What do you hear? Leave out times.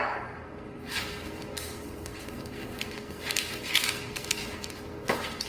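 Hands handling pizza dough in a parchment-lined metal baking pan.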